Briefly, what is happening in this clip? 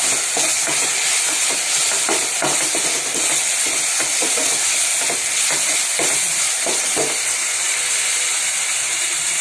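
Chopped onion and tomato sizzling steadily in hot oil in a kadai.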